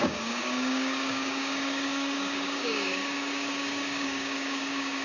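Countertop blender motor running steadily at speed, pulping soaked torn scrap paper and water into paper pulp. It gives a steady hum with one held pitch, with a brief click about a quarter second in.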